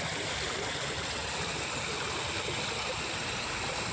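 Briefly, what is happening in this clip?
Steady rush and splash of water spilling from a small channel over a bank into a pond.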